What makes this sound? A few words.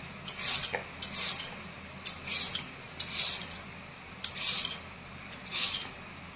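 vegetable peeler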